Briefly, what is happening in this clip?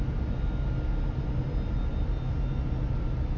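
Boeing 747-400 cabin noise on approach: a steady rumble of engines and airflow with a faint high whine that wavers slightly in pitch.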